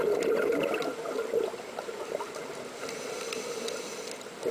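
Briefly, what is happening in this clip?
A scuba diver breathing through a regulator, recorded underwater.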